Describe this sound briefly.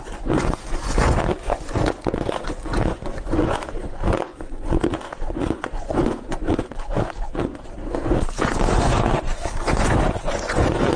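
Close-miked biting and crunching of purple shaved ice in the mouth.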